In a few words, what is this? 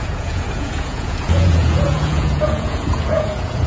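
dog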